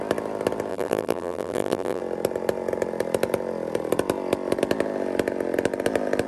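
McCulloch 797 two-stroke chainsaw running steadily, with a crackle of sharp pops. Its engine speed sags slightly about three seconds in, then picks back up.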